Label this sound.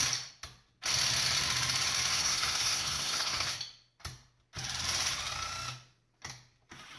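impact driver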